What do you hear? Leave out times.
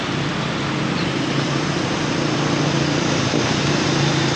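Road traffic.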